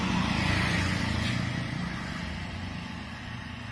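A motor vehicle passing on the road, its engine noise swelling to a peak about a second in and then fading away.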